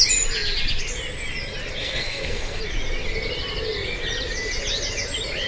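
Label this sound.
bird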